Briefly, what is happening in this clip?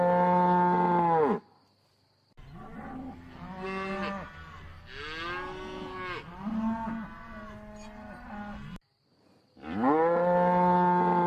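Cattle mooing.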